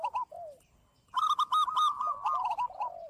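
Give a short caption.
Zebra doves (perkutut) cooing.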